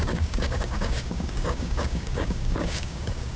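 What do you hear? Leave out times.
Gold-plated fine nib of a PenBBS 486 fountain pen writing on paper: a continual run of short, soft scratches as letters and loops are drawn.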